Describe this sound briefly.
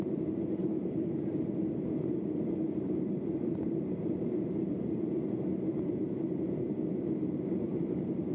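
Steady cabin noise of a Boeing 737-800 climbing after takeoff, heard from inside the cabin: its twin CFM56 jet engines and the rushing air make a constant low drone, with a faint steady high tone above it.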